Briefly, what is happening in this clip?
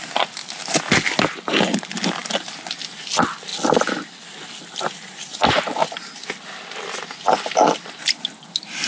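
Hands working in a shallow, muddy spring pool, scooping out mud and stones: scattered splashes and knocks.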